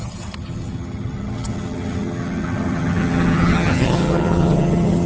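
A motor vehicle's engine passing by on the road, growing louder to its closest point about three and a half seconds in, dipping slightly in pitch, then starting to fade.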